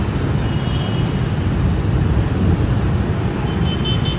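Steady street traffic noise: a continuous low rumble of passing motor vehicles.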